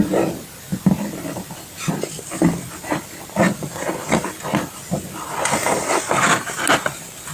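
Small plastic containers being handled in a plastic bin: irregular light knocks, clicks and scrapes, with a stretch of rustling a bit past the middle and a sharp click about six and a half seconds in.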